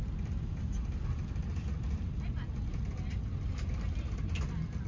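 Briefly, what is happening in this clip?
Airbus A330 cabin noise during the landing rollout: a steady low rumble from the engines and the wheels on the runway, easing off a little as the airliner slows.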